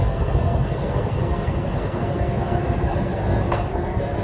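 Steady low rumble of a truck's engine and road noise heard inside the cab at highway speed, with one brief click a little before the end.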